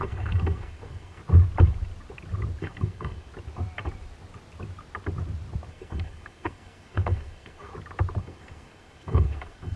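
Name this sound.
water lapping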